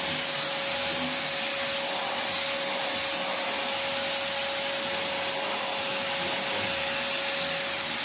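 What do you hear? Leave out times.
Prolux X8 Elite backpack vacuum starting up and running steadily, a constant high motor whine over the rush of airflow. Its power head is being worked over a sealed rubber-backed mat that it sticks to even with the suction relief valve wide open.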